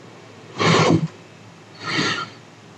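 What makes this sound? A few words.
breathing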